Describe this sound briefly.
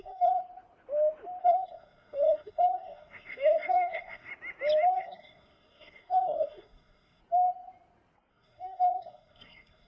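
Greater painted-snipe calling.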